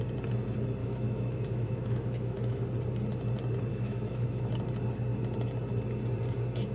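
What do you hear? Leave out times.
Steady low electrical hum with faint scattered ticks and soft rustles from newborn kittens crawling on a fleece blanket.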